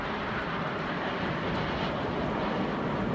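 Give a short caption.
Jet noise from a formation of BAE Hawk T1 jets, each with a single Adour turbofan, flying past overhead: a steady rushing roar that grows gradually louder.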